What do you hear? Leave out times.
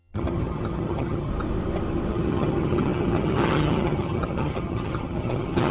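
Dashcam audio from inside a moving car.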